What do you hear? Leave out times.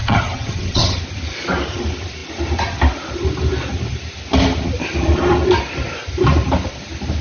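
Sewer inspection camera's push cable being fed down the pipe: irregular clicks, knocks and scraping over a steady hiss, with a few short squeaks.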